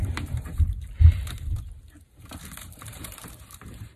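Plastic deco mesh rustling and crinkling as it is pulled through a wire wreath frame, faint, with a louder rustle a little after one second, dying away about two seconds in.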